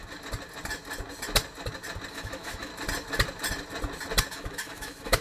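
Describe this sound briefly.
1928 Fairbanks-Morse 2 hp type Z hit-and-miss stationary engine running, with fast, slightly irregular firing and clatter.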